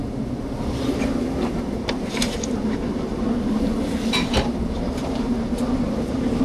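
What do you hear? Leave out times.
Restaurant kitchen line: food sizzling on hot pans and the grill, with scattered clinks and clatter of utensils and pans over a steady low hum.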